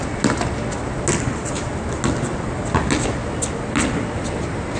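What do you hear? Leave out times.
Basketball bouncing on an outdoor asphalt court.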